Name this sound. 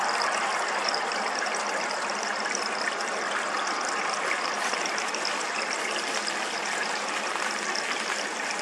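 stream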